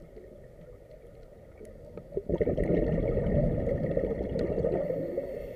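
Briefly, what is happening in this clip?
Scuba diver breathing through a regulator underwater.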